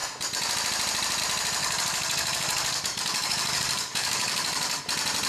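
Pneumatic air hammer rattling rapidly against a crumpled steel quarter panel, in runs with a few brief breaks. It is stress relieving the bent metal while the frame machine keeps it under pull.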